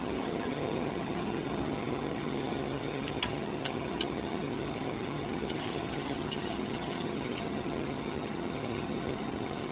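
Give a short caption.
Boeing 737 flight-deck noise in flight.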